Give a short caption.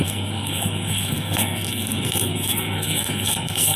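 A spoon stirring rice flour and hot water in a metal bowl: faint, irregular clicks and scrapes of the spoon against the bowl over a low steady hum.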